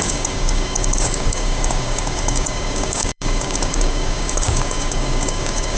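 A stylus tapping and scratching on a tablet screen as words are handwritten: a scatter of faint, light clicks over a steady low hum.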